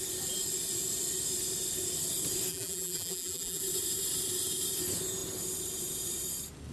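Gas escaping with a loud, steady hiss from a line torn open at a house's gas meter. The hiss cuts off suddenly near the end as the supply is turned off at the meter.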